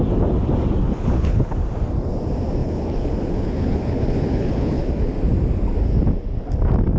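Heavy surf from large plunging breakers, crashing and washing up a steep sand beach, under strong wind buffeting on the microphone. A hissing wash of foam rises in the middle of the stretch.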